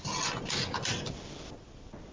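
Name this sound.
scissors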